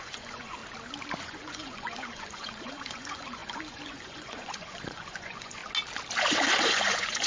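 Shallow stream trickling over stones, with a splash of water about two-thirds of the way in as food is washed in it by hand, just after a single sharp tap.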